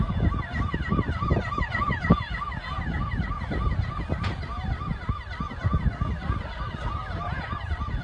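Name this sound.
siren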